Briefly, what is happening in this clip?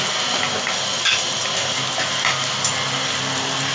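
Vegetables and noodles sizzling in a nonstick pan as they are stir-fried, with the spatula clicking and scraping against the pan.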